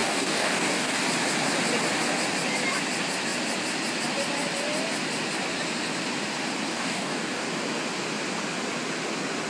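Steady rush of river water pouring over a low stone weir and churning through rapids.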